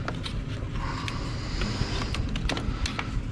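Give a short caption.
Jump starter clamps being worked onto a mini excavator's battery terminals: scattered clicks, scrapes and rattles of metal clamps.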